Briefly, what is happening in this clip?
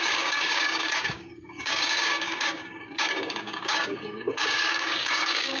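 Repeated short rattling, scraping bursts, about seven in a row, each starting with a sharp click, from a homemade tin-box toy with spool wheels being worked by hand.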